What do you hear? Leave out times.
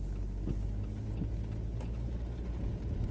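Rain and city traffic.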